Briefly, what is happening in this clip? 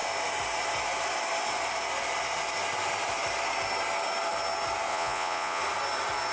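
A small electric motor running steadily without a break, with a continuous whirring rush.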